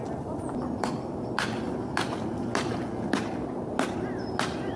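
A series of seven sharp knocks at a steady pace, a little over half a second apart, starting about a second in, over a low steady background.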